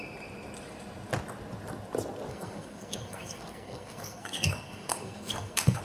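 A table tennis ball clicking off rackets and the table during a doubles rally: a string of sharp, irregular clicks. Short high squeaks of players' shoes on the court floor come between them.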